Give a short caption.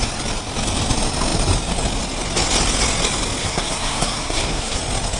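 Aerosol can of spray adhesive hissing steadily as glue is sprayed onto a concrete floor.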